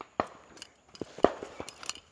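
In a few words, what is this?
shotgun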